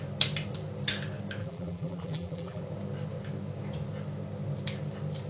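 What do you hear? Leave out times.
Plastic parts of an electric shaver being handled and fitted together: a few scattered sharp clicks and knocks, one louder knock late on, over a steady low hum.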